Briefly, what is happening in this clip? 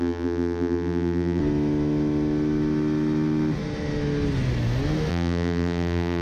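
Ducati 250 bevel-drive single-cylinder racing engine running at high revs under throttle, heard from a camera on the bike with wind rush.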